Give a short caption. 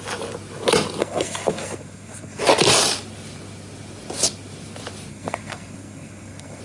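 Slime being squeezed, pressed and pulled apart by hand: irregular sticky pops, clicks and short tearing sounds, some louder snaps among them, with a faint low hum underneath.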